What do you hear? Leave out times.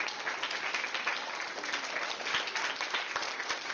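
Audience of schoolchildren applauding: dense, steady clapping from many hands.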